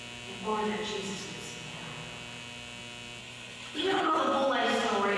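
Steady electrical mains hum under a person's voice, which speaks briefly early on and then louder again near the end.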